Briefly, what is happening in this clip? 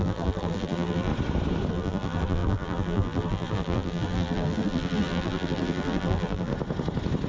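CH-47F Chinook tandem-rotor helicopter in flight, heard at an open cabin window: a loud, steady rush of rotor and twin turbine-engine noise with air buffeting the microphone.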